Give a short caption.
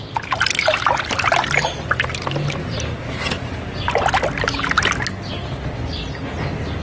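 Muddy water dripping and splashing in a plastic tub as wet plastic toy dinosaurs are lifted out of it.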